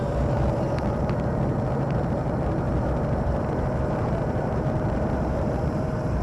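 A vehicle ferry launch's engine running steadily underway: a loud, even low rumble with a steady whine above it.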